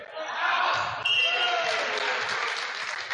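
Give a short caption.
A volleyball rally in a gymnasium: a few dull thumps of the ball being struck over a crowd and players shouting and cheering, the cheering swelling after the rally ends.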